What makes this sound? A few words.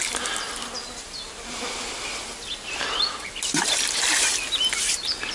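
groundbait splash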